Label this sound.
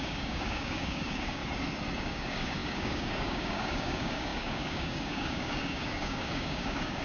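freight train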